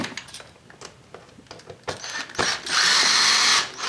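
Cordless drill-driver running for about a second, driving a small screw into a plastic enclosure, after a few light clicks and knocks as it is handled.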